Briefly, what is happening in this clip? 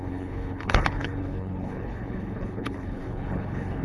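A steady low mechanical hum.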